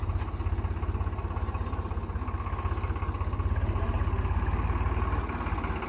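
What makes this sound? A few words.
diesel engine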